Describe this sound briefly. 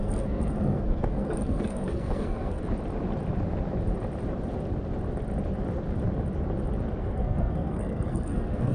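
Steady noise of a bicycle ride on a camera mounted on the bike: wind buffeting the microphone and tyres rolling over paved path, heaviest in the low end and unbroken throughout.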